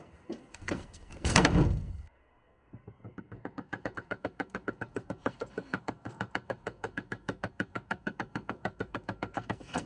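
A loud thud about one and a half seconds in, then rapid, frantic knocking on a front door, about eight knocks a second for some seven seconds, ending with one harder knock.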